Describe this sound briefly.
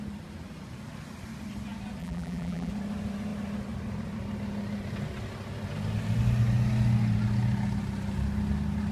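Lamborghini Huracán Spyder's V10 idling steadily.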